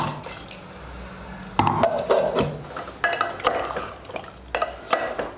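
Chicken curry being stirred with a wooden spatula in a metal pot just after water has been added: irregular liquid sloshing and swishing, with several sharp knocks of the spatula against the pot.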